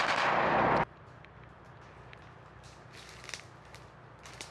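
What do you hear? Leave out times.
Rifle and machine-gun fire.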